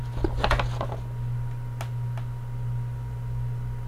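Two faint computer mouse clicks about half a second apart, over a steady low electrical hum, with a brief rustle just after the start.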